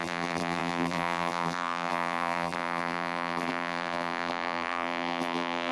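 Hoofbeats of a horse cantering around a sand-and-gravel arena, with one short louder burst about one and a half seconds in.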